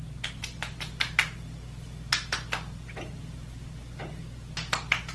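Hands patting a thick cream onto the face: quick light slaps in runs of several, with pauses between them, over a steady low room hum.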